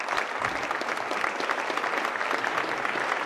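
Audience applauding: many people clapping steadily and loudly in a large hall.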